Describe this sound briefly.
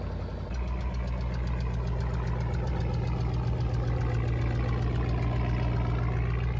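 Dodge Ram 1500's 5.7 L Hemi V8 idling through a newly made bedside exit exhaust, just after its first start.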